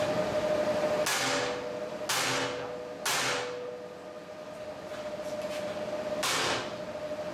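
Sledgehammer blows on steel shear connector studs welded to a steel plate: five sharp metallic strikes, each ringing briefly, three about a second apart and two more near the end. The studs are being knocked over to test the strength of their arc-stud welds.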